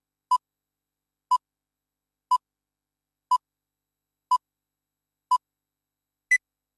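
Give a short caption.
Broadcast tape line-up test tone.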